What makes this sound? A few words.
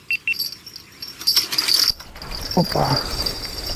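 insect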